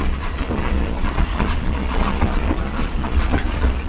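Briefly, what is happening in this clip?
Passenger train coaches rolling past, wheels clicking and clanking over the rail joints in an irregular clickety-clack.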